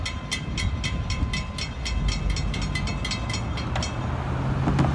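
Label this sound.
crossing bell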